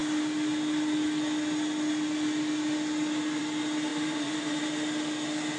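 Upholstery extractor's vacuum running steadily as its hand tool sucks the cleaning solution and urine treatment back out of a wet fabric cushion, a constant drone with one steady tone under a rushing hiss.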